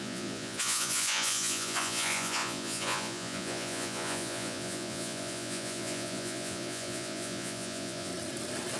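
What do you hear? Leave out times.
Bulgogi frying on a flat-top griddle.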